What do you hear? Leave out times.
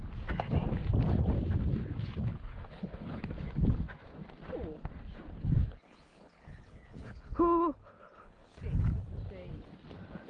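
A horse's hooves striking wet, churned mud at a steady pace, with wind buffeting the microphone.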